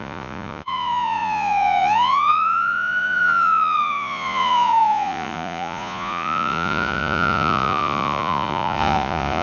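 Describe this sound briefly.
Fire truck sirens wailing in slow rising-and-falling sweeps, one responding unit after another.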